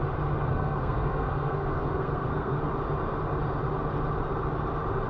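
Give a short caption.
Steady engine and road noise of a car driving on a snowy road, picked up by the dashcam inside the car.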